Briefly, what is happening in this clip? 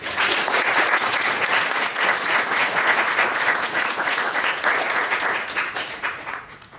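The last note of a nylon-string classical guitar fades out.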